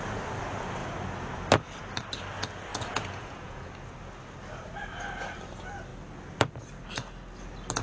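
A rooster crowing once, about four and a half seconds in. Sharp clinks and knocks of spoon and bowl are louder, the strongest about one and a half seconds in and again about six and a half seconds in.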